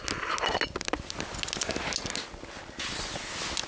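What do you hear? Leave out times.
Metal cookware and utensils clinking and knocking as a small frying pan with cutlery in it is handled and set down, with a few sharp clinks that ring briefly.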